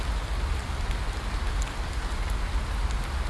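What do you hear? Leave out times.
Steady heavy rain falling on forest foliage: an even, unbroken hiss over a low rumble, with scattered sharp drop ticks.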